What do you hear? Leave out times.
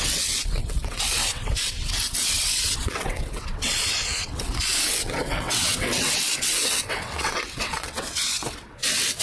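Hose-fed undercoating spray gun fogging Fluid Film rust-proofing oil into the engine bay. It hisses loudly in long bursts, broken by short stops where the trigger is let go and squeezed again.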